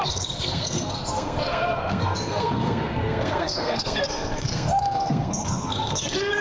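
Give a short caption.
Basketball being dribbled and bouncing on a hardwood gym floor amid players' indistinct shouts, echoing in the hall.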